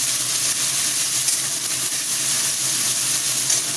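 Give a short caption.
A wet spice paste sizzling and spitting in hot mustard oil in a kadai, stirred with a metal spatula that scrapes and clicks against the pan now and then.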